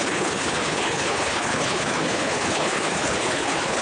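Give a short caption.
Rushing rocky stream: a steady rush of flowing water that changes abruptly in tone a few times.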